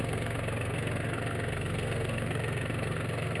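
Compact front-loader tractor engine idling steadily with an even low hum.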